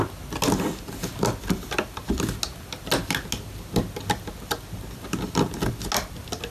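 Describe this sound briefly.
Irregular light clicks and taps of a plastic looming hook against the pegs of a plastic Rainbow Loom as rubber bands are lifted and looped over.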